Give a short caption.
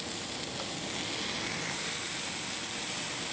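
Steaks frying in a pan on a two-burner camp stove.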